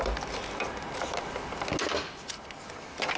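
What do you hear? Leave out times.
Jump-starter leads and their spring clamps being handled and clipped onto a car battery's terminals: irregular clicks, knocks and rustling of cable and plastic.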